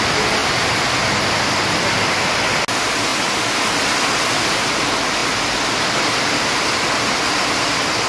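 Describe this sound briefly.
Heavy rain falling steadily, an even hiss.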